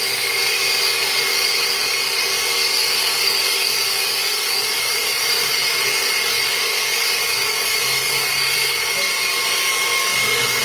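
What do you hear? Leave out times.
PM-940 CNC milling machine taking a finish pass in 6061-T6 aluminium with a 5/8-inch three-flute carbide end mill under flood coolant: the spindle whines steadily as the cutter chews through the metal.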